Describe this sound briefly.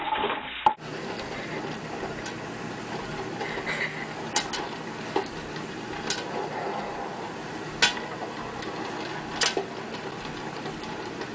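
Electric popcorn popper running with a steady noise while kernels pop.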